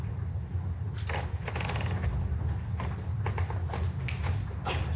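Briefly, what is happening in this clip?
Indoor hall ambience: a steady low hum, with scattered small knocks and brief faint murmurs and shuffles from spectators.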